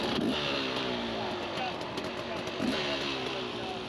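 Dirt bike engines idling, with one throttle blipped twice, about two and a half seconds apart, each rev dropping back slowly in pitch.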